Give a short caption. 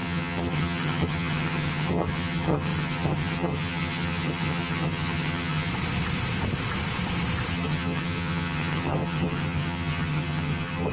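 Steady running noise of a road vehicle driving along: engine and tyre hum with a rushing road noise, unbroken throughout.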